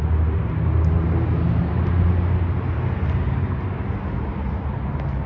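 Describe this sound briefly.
1952 Jaguar XK120's 3.4-litre inline-six on twin side carburettors idling steadily.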